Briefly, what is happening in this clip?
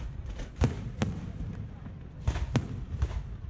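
Aerial fireworks going off.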